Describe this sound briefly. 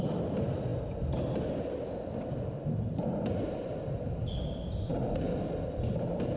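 Squash rally: the ball striking rackets and the walls in a run of sharp knocks, with short high squeaks of shoes on the wooden court floor now and then.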